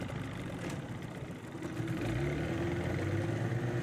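Small outboard boat motor running, growing louder and higher-pitched about two seconds in as it speeds up.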